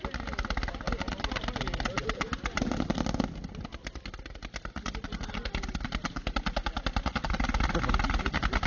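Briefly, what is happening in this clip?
Fireworks display.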